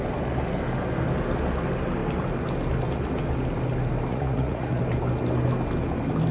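Thick chicken curry boiling in an iron pan on the stove: a steady bubbling hiss with a few faint pops.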